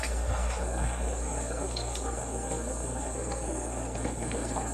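Lampworking bench torch burning with a steady hiss, with a few faint clicks of glass rods early on and again about two seconds in.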